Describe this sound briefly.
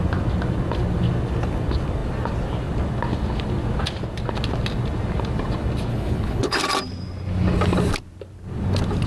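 Outdoor background with a steady low rumble and scattered faint clicks.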